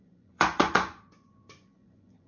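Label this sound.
glass bowl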